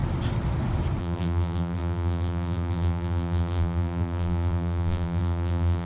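Paintbrush bristles brushing and scratching across watercolour paper in many short, light strokes as a wet-into-wet wash is laid, over a low steady hum.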